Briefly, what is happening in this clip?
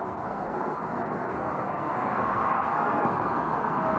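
A passing vehicle.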